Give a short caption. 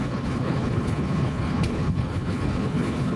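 Cabin noise of an Airbus A350-900 taxiing: a steady low rumble from its Rolls-Royce Trent XWB engines at taxi power and the rolling airframe, with a couple of faint steady hums above it.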